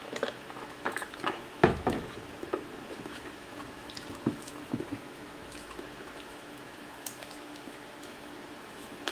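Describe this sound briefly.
Close-miked eating sounds.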